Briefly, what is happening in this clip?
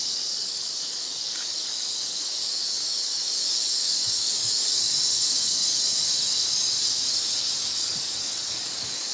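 Chorus of insects.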